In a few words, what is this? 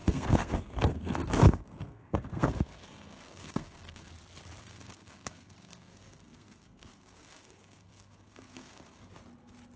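plastic wrapping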